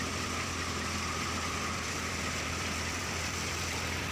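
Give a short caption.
A Massey Ferguson 1035 tractor's three-cylinder diesel engine running steadily under load, driving a belt-powered thresher that is threshing mustard. The engine's low hum and the thresher's drum and belts make one even, unbroken din.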